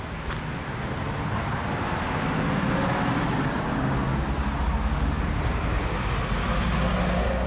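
A truck driving past on the street, its engine rumble growing louder over a few seconds and staying loud through the second half.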